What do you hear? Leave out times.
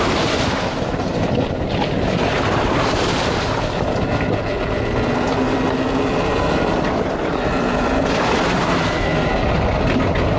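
Volcon Grunt electric off-road motorcycle riding a rough, rocky trail: a steady electric motor whine over the rattle of tyres and chassis on stones. Several brief rushes of noise come as it splashes through puddles.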